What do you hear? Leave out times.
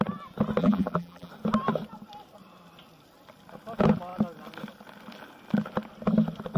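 Voices calling out over rushing and splashing water.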